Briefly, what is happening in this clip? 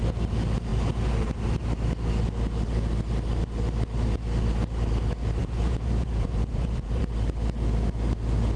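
Cessna 172 Skyhawk's piston engine and propeller running steadily in flight, heard from inside the cabin as a constant drone.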